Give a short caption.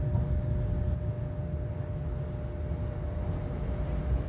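Korail Mugunghwa-ho train 9055 pulling into a station platform.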